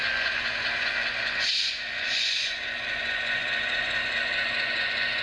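Intermountain HO-scale F7A model locomotive running on the track, its ESU LokSound decoder playing an EMD 567 diesel engine sound through the onboard speaker over a steady hum and hiss. Two short hisses come a little over one and a half seconds in.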